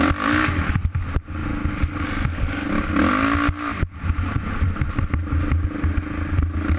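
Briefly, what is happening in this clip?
Dirt bike engine heard from the bike itself, revving up and falling back again and again as the rider accelerates and eases off, with frequent knocks and rattles as the bike hits bumps.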